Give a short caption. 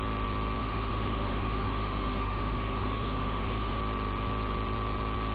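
Steady electrical mains hum and hiss in the recording, with a steady high whine above it.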